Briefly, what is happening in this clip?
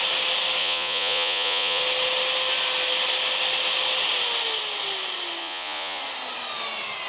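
A handheld electric plunge router routing a mortise slot in a wooden bar.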